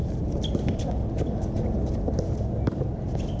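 Basketball players running on an outdoor hard court: a steady patter of footsteps and short knocks, with a few brief shoe squeaks, over a constant low rumble of wind on the microphone.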